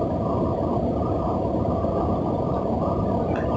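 Steady rush of flowing river water, with a short click about three and a half seconds in.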